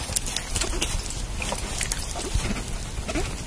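Hands washing a potato in a metal pan of water: irregular splashing and rubbing, with drips and short plops falling back into the water.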